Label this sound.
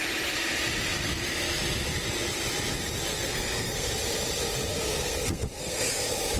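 running water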